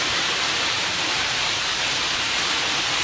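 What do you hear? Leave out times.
Steady rushing hiss of sea water churned up by a moving ferry, its wake and hull wash foaming alongside.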